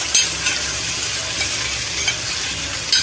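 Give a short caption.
Marinated chicken pieces sizzling as they go into hot oil and fried onions in a frying pan, a steady hiss. Over it come irregular sharp clicks and knocks of a metal spoon and a spatula against the pan and the glass dish as the chicken is scraped in and stirred.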